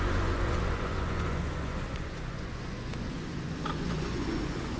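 Small motorbike engine running while riding on a wet street, with wind and tyre noise, the engine sound easing and quietening as the bike slows. A large vehicle's engine hum passes close by about four seconds in.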